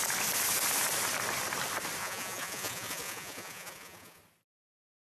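Crowd applauding: a dense patter of many hands clapping that fades away and cuts off about four and a half seconds in.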